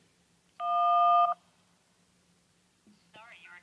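Smartphone dialer keypad tone for the 1 key, a two-pitch DTMF beep lasting under a second about a second in, as the voicemail number is dialed. A little after three seconds a recorded voice starts coming through the phone's speaker as the voicemail call connects.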